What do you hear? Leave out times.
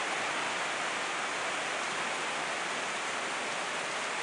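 Steady heavy rain falling on broad leaves and waterlogged grass, an even hiss with no break.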